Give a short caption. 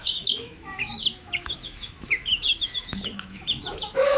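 Junglefowl chicks peeping in short, high cheeps while the flock feeds.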